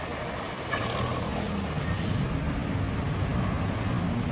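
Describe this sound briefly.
Street ambience: a steady low rumble of road traffic, with faint voices now and then.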